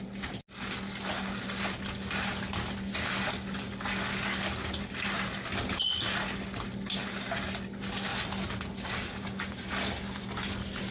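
Silicone spatula stirring and folding fried chicken wings through thick sauce in a wok: soft, irregular wet scrapes and pats over a steady low hum, with a brief high squeak about five and a half seconds in.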